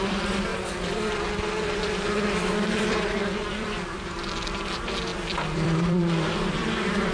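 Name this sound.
bee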